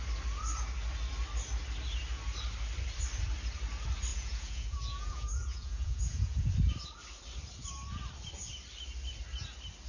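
Birds calling: a short wavering note repeated every second or two, with small higher chirps between. Under them runs a steady low rumble that swells and then drops off sharply about six and a half seconds in.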